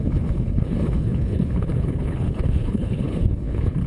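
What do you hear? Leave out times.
Wind from the glider's airflow buffeting the microphone of a camera mounted on a hang glider's wing in flight: a loud, steady low rumble.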